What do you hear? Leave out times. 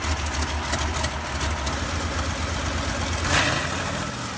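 Air-cooled 19-litre 90° V12 Tatra diesel cold-starting on a test stand.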